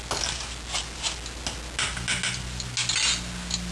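A metal spoon stirring a dry powdery mix of milk powder, semolina and flour in a stainless steel bowl: soft repeated scraping, then a few sharp metal clinks about two seconds in.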